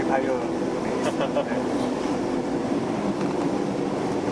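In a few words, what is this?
ferry engine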